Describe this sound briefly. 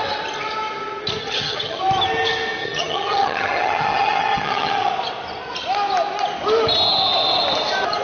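Basketball game sound on an indoor court: the ball bouncing on the hardwood floor, with voices going on throughout.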